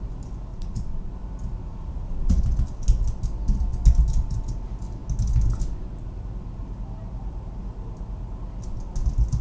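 Typing on a computer keyboard in short bursts of key clicks, with a lull of a couple of seconds before a last burst near the end.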